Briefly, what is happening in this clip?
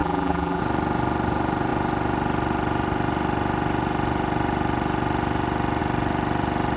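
MAX AK-7000A II portable air compressor running steadily.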